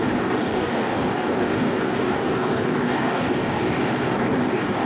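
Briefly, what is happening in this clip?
Single-car diesel railcar running steadily along the line: a continuous engine drone under the rumble of wheels on rails.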